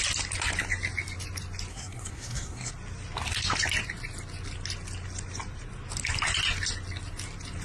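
A cat pawing at the water in a stainless steel bowl: splashes in three bursts about three seconds apart, with dripping in between.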